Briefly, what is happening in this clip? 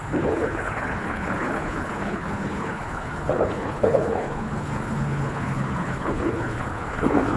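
Steady low rumble of road traffic on the bridge overhead, with a faint engine hum. About half a dozen brief rustles of feet pushing through tall weeds.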